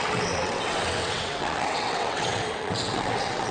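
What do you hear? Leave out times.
Squash rally: the ball smacking off racquets and walls, with shoes squeaking on the wooden court floor again and again.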